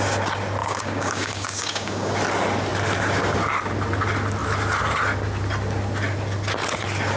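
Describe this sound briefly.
Paper leaflets and an instruction booklet being handled and flipped, with crinkling, scraping and small clicks of paper close to the microphone, over a steady low hum.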